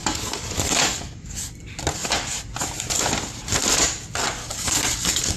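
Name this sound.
paper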